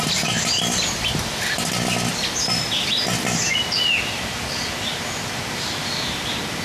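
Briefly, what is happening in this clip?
Microwave oven running with a giant Bic butane lighter burning inside it.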